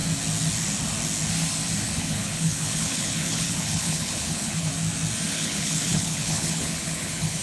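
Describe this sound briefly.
Electric sheep-shearing handpiece on an overhead shearing-plant drive, running steadily as it cuts through the fleece, with a constant low hum.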